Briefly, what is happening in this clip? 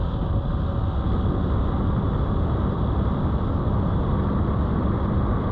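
Motorcycle engine running steadily as the bike rides along at an even speed, under a dense rush of wind and road noise.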